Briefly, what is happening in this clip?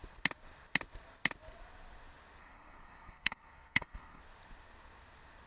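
Computer mouse button clicking.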